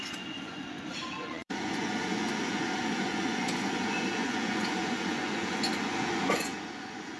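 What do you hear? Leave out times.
Steady street noise of vehicles, with indistinct voices.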